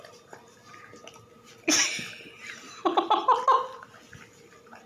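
A sudden breathy huff about two seconds in, then a short run of quick giggling pulses about a second later.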